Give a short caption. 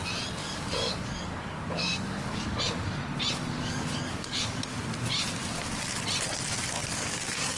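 Small birds chirping in short, repeated, hooked calls, with scattered sharp clicks.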